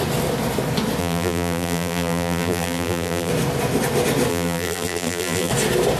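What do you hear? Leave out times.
Teeth being brushed with a toothbrush: steady scrubbing.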